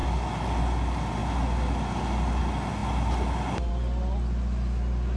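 Steam-styled diesel locomotive of a sightseeing train idling at the platform: a rough, uneven low rumble that changes abruptly about three and a half seconds in to a steady engine hum.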